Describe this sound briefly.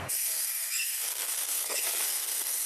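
Handheld angle grinder with a cut-off disc cutting thick 304 stainless steel tube.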